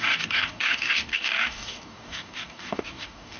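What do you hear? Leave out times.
Stick of hazel charcoal scratching across rough handmade paper in quick, repeated hatching strokes.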